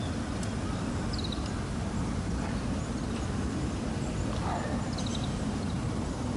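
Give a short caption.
Outdoor pond-side ambience.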